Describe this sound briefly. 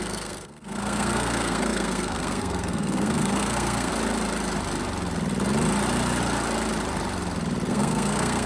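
Predator 3500 inverter generator's single-cylinder OHV engine running.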